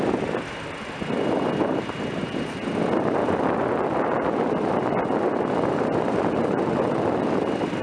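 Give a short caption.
Claas Medion 310 combine harvester running while cutting standing grain: a loud, steady mechanical noise of engine and threshing machinery.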